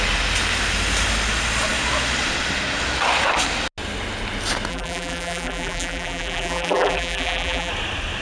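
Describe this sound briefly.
Road traffic on a snowy street: a car passes.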